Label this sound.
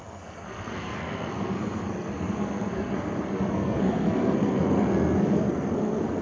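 turboprop airplane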